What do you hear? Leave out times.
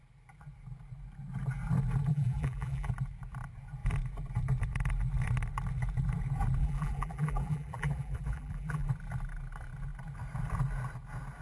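Wind buffeting the microphone and water rushing and splashing along the hull of a C&C 31 sailboat heeling under sail in a chop.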